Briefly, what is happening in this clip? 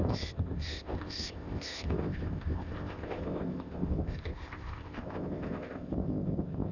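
Wind buffeting the microphone over the low rumble of a small boat at sea.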